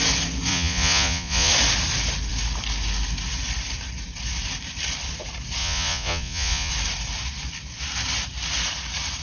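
Thin plastic produce bag crinkling and rustling in short irregular crackles as it is handled and opened to get cilantro out.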